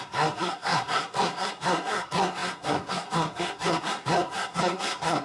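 Japanese backsaw hand-cutting dovetail tails in a wooden board, sawing in quick, even strokes at about three a second.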